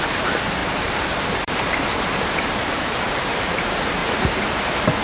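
Steady rushing of river water, with a few short sharp clicks near the end.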